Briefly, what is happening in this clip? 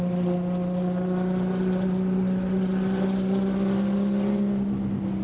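Nissan Skyline R31 with a side-pipe exhaust, heard from inside the cabin on a road run: the exhaust holds a steady engine note at an even cruising speed.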